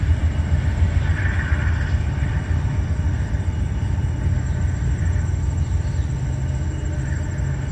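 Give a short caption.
Freight train of empty coal hoppers moving away, with its rear GE Dash 9-44CW distributed-power diesel locomotive running: a low rumble and engine drone that fade steadily.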